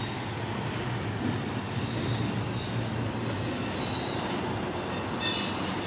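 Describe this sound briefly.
Norfolk Southern double-stack intermodal freight train rolling past at trackside.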